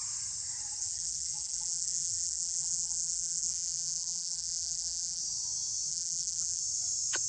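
Steady, high-pitched chorus of insects, shrilling without a break, with one short sharp click near the end.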